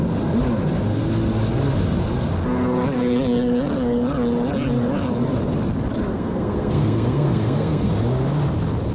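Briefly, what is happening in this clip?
Yamaha stand-up jet ski's engine running hard at speed, its note rising and falling again and again as the throttle is worked, over a constant rush of water.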